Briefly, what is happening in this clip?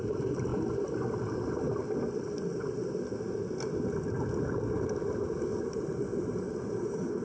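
Steady, muffled underwater rumble with bubbling from air venting out of sea-walking dive helmets fed by surface air hoses.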